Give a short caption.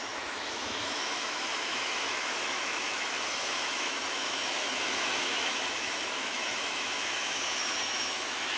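Jet airliner engines running continuously.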